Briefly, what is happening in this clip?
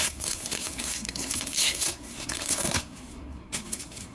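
Foil wrapper of a Panini Chronicles Draft Picks trading-card pack being torn open and crinkled.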